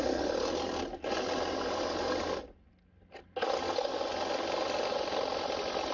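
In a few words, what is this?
reciprocating saw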